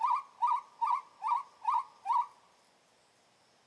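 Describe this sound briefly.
Wood-quail (uru) call blown on a pio, a hand-held hunting call, to lure the birds in. A softer wavering trill comes first.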